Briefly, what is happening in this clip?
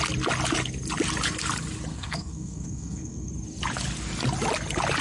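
Splashing and sloshing in shallow water as a hooked fish is handled and lifted out by hand, in two short bursts of sharp splashes.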